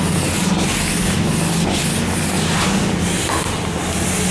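Handheld whiteboard eraser rubbed across a whiteboard in repeated wiping strokes, a faint scrubbing hiss.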